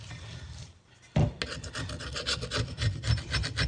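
Steel wood chisel scraping caked asphalt off a rusty double-bit axe head in quick, repeated strokes. It starts about a second in with a sharp knock, the loudest sound, followed by the run of scraping strokes.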